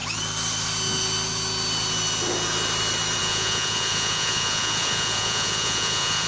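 Cordless drill running continuously with a steady high whine, starting abruptly, as it drives a screw through timber into steel.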